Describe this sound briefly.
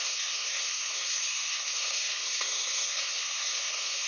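Raw chicken pieces with fried onions sizzling steadily in hot oil in a pressure cooker.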